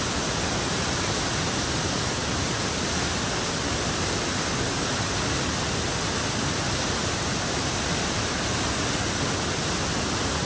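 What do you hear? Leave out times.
Flood-swollen waterfall and muddy river torrent rushing, a loud, steady noise that never lets up.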